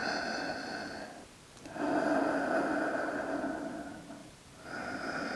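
A person breathing slowly into the belly: three faint, long breaths of about two seconds each, with short pauses between them.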